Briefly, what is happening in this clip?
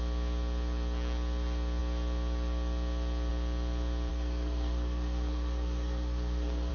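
Steady electrical mains hum carried on the audio feed, a strong low tone with a long ladder of overtones, unchanging throughout.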